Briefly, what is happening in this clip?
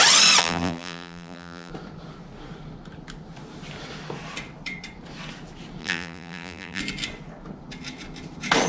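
Cordless impact driver screwing a carbide-tipped stud (ice screw) into the rubber tread lug of an ATV tire.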